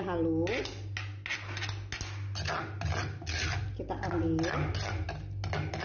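Metal spoon scraping and clinking against a stone mortar as ground spice paste is scooped out, in a run of short, repeated scrapes with brief squeaks.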